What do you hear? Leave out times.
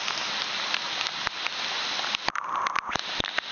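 Waterfall rushing into a rock pool.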